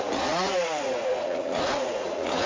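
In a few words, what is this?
chainsaw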